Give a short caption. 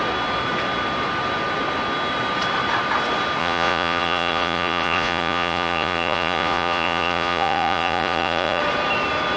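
Airport machinery noise: a steady high whine over a hiss.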